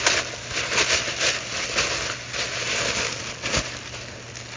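White tissue paper rustling and crinkling as it is handled and lifted out of a gift package, with many short crackles and one sharper snap a little before the end.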